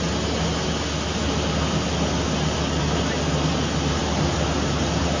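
Steady, even hiss of steam escaping from Peppercorn A1 Pacific steam locomotive 60163 Tornado, with no exhaust beats.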